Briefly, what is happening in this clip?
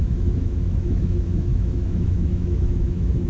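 Electric box fan running: a steady low rumble and hum.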